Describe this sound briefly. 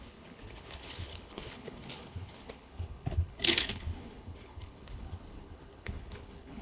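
Stiff starched lace rustling and crinkling as it is folded into pleats and pinned by hand.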